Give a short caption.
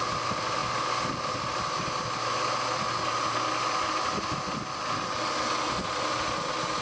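CNC milling machine running a program, its spindle and end mill giving a steady high whine over a constant machine noise as the tool works around a connecting rod.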